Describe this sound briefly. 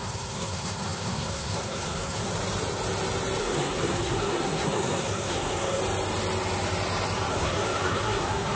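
Tracked rice combine harvester working in the paddy: its diesel engine running steadily under load with the whirr of the cutting and threshing machinery.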